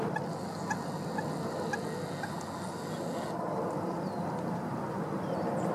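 A bird giving a run of about six short, clipped calls roughly half a second apart, over a steady outdoor background hiss.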